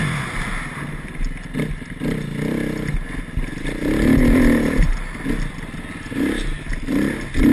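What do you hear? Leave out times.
Enduro motorcycle engine heard from the rider's helmet, revving up hard in repeated throttle bursts and dropping back between them, about eight surges in all.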